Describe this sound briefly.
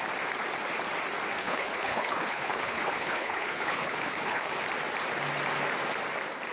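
Audience applauding.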